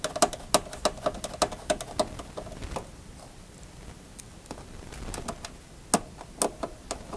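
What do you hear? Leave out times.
Hand screwdriver tightening the small bolts that tie a Fronius IG inverter to its wall mounting plate: irregular sharp metal clicks and ticks in bursts as the tool and bolts turn against the plate.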